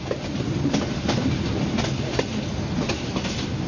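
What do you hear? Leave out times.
Myanmar Railways passenger train running, heard from aboard.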